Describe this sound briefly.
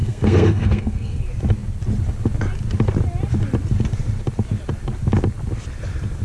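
Boots scrambling over rough, loose rock.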